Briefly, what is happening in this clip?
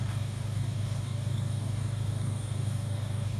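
Diesel engine of a truck-mounted water-well drilling rig running steadily under load, with a few sharp knocks.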